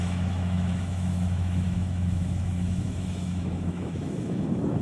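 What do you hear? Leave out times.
Kubota DC70 rice combine harvester's diesel engine running steadily under load as it cuts and threshes rice: a constant low drone under a broad rushing noise from the cutter and threshing drum.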